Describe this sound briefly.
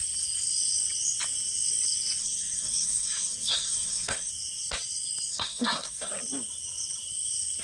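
Steady high-pitched chorus of night insects such as crickets.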